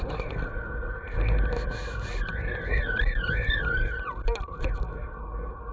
A Kite String in Golden Valley, Malvern, Worcestershire, UK - Flying a Kite
A mono recording made with a cheap contact mic atached to the kite string on a blustery day.
England, United Kingdom, 13 March 2021